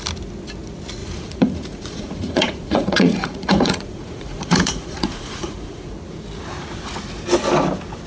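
Plastic clicks and knocks as a universal travel adapter's round pins are pushed into a Schuko wall socket. A cluster of sharp clicks comes from about one and a half to five seconds in, and a softer rub follows later.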